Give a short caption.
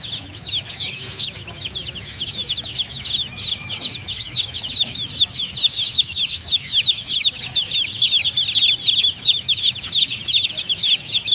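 A boxful of baby chicks peeping.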